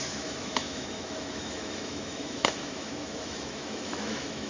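A plastic stirring stick knocks twice against a plastic box while slime is being mixed: a light click about a second in and a sharper one near the middle. Under it runs a steady background hiss.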